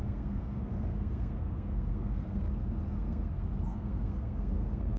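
Steady low rumble of a car heard from inside the cabin. It cuts off abruptly near the end.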